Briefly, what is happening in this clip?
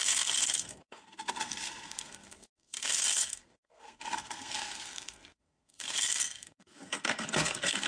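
Hard wax beads rattling and clattering as a metal scoop digs into a drawer of them and pours them into a metal wax-warmer pot. The sound comes in a run of separate bursts with short pauses between.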